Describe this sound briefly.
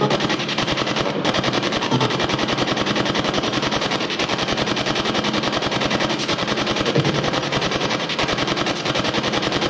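SB7 spirit box sweeping through radio stations: a steady, loud stream of radio static chopped into rapid, even pulses.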